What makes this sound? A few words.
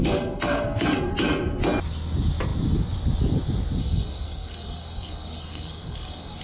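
metal tools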